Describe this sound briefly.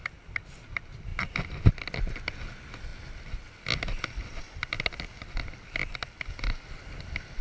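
Shoes and hands scuffing and knocking on the rough stone blocks of a harbor breakwall, many short irregular knocks, over wind on the microphone and water lapping against the rocks.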